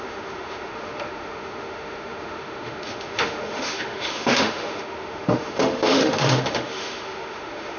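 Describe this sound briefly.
Kitchen handling sounds: scattered light knocks and clinks of a kitchen knife, a plastic cutting board and a ceramic plate as pieces of deep-fried tofu are handled.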